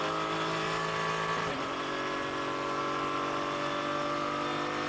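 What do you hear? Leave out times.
Porsche 981 GT4 R race car's flat-six engine at full throttle on track.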